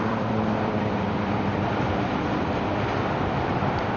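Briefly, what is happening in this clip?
Freight cars of a long CSX train rolling past, gondolas and hoppers: a steady rumble of wheels on rail with clickety-clack over the rail joints.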